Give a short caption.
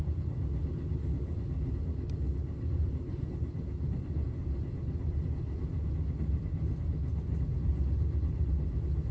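Steady low rumble of a KTM passenger train running along the track, heard from inside the carriage, with a faint steady high whine.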